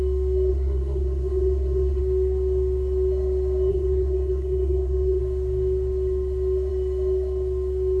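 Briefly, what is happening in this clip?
A hand-held Tibetan singing bowl sung by rubbing a wooden striker around its rim, giving one steady tone with fainter higher overtones.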